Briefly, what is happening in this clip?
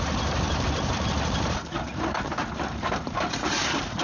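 A vintage stationary engine running steadily while driving a water pump.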